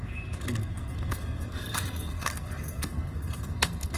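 Cabbage leaves crackling and snapping as they are pulled apart by hand, with metal bangles jingling on the wrists in a few short sharp clicks, over a low steady hum.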